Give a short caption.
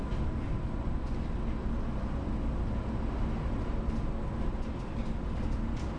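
Steady low rumble aboard a container ship in a storm, with wind and sea noise and a faint steady machinery hum.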